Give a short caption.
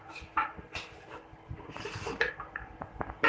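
Irregular light knocks and clinks of an aluminium wok being handled on a gas stove.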